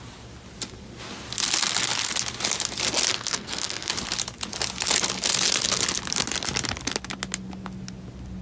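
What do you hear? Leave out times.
Thin clear plastic bag crinkling as it is handled and a knit beanie is slid into it, in repeated bursts with short pauses.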